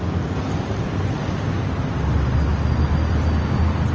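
Road traffic noise: a steady rumble of passing vehicles that swells about halfway through.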